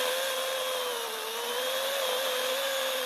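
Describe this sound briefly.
Battery-powered electric chainsaw cutting through a rotted dead log, its motor whine dipping in pitch and recovering as the chain loads in the cut.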